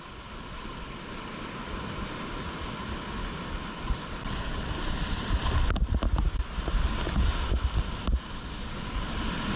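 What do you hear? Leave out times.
Whitewater rapids rushing and splashing close to the microphone.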